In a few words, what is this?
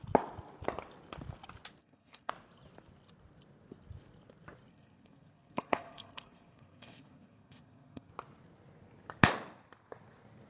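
shotgun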